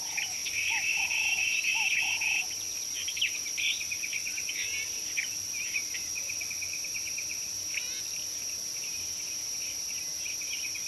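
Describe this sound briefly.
Savanna insects keep up a steady high-pitched drone while birds call over it with quick chirps and short repeated trills.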